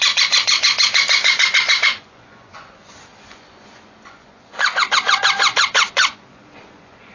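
Baby parrot's rapid, harsh repeated calls, about eight a second, in a burst of about two seconds, then after a pause a second burst of about a second and a half.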